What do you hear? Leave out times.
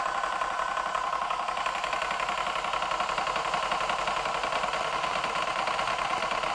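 Air Venturi Nomad II portable PCP compressor running under load while filling an air rifle, its pump and cooling fans going steadily.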